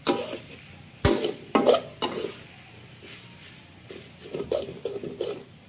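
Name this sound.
wok stirring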